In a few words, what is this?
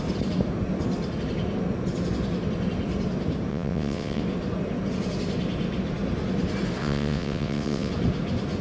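rumble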